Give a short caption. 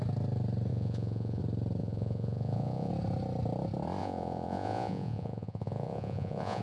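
Off-road dirt bike engines revving hard through deep mud, the pitch rising and falling again and again with the throttle as the riders fight for grip.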